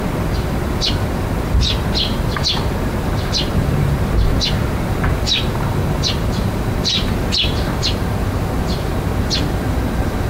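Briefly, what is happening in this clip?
Eurasian tree sparrow chirps.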